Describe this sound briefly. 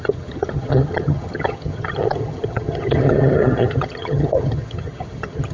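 Underwater sound picked up by an action camera in its waterproof housing: a muffled, steady low rumble of moving water with scattered small clicks and pops, three of them sharp.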